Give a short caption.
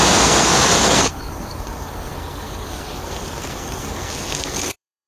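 Water rushing over a weir.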